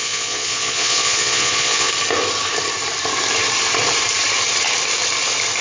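Mutton liver pieces sizzling loudly as they hit hot mustard oil in a pot, a dense steady hiss that swells for about a second roughly a second in. A couple of short knocks come from the dish against the pot.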